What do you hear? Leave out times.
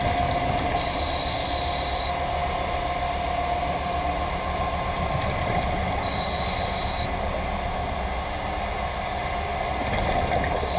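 Underwater, a scuba diver's regulator breathing.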